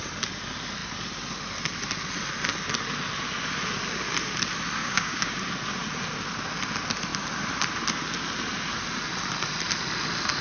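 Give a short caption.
A six-car N gauge model diesel railcar train running past on model track: a steady rolling and motor whir from its wheels and mechanism, with frequent small clicks as the wheels run over the track.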